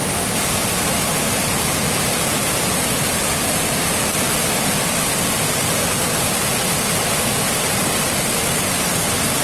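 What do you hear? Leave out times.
Swollen brown floodwater pouring over a mill dam's spillway and churning in the whitewater at its foot: a steady, unbroken rush of water at flood flow.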